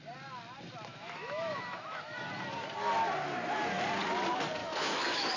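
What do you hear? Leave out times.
Motorcycle engine running amid whooping and yelling voices.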